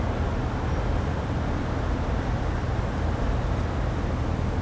Soundscapes > Urban
A recording of a nature park in Kings Cross, London. Day time.
ambience, city, filed, outdoors, park, recording, urban